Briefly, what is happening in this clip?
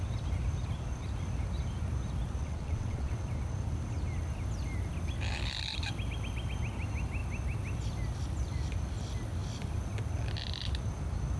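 Wild birds calling.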